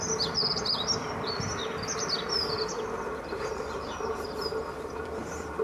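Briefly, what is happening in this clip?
Steady distant drone of a Royal Navy Merlin Mk.2 helicopter, with a small songbird chirping quick runs of high notes over it, in two spells.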